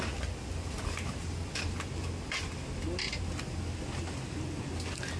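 Footsteps with scattered creaks and clicks over a steady low hum.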